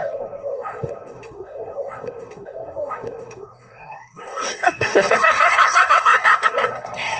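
A long howl, one tone sliding slowly down in pitch with small breaks, for the first few seconds. About four and a half seconds in, loud laughter from several people bursts out and runs to the end.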